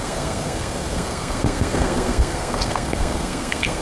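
Small clicks and crackles of fingers picking at a piece of pan-fried trout head, over a steady background hiss. The clicks start about one and a half seconds in and come more often near the end.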